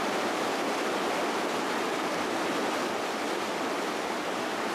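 Steady rushing of an underground river gushing out of an opening in a marble cliff.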